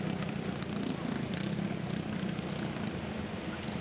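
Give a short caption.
Steady loud din of car engines running and crowd voices, with scattered small crackles.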